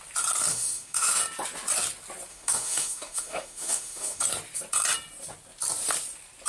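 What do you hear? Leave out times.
Perforated steel skimmer scraping and stirring through sand and chickpeas in a steel wok, roasting the chickpeas in hot sand.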